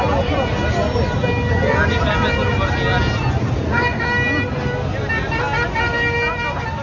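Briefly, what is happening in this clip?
Busy city street at night: a constant traffic rumble with passers-by talking.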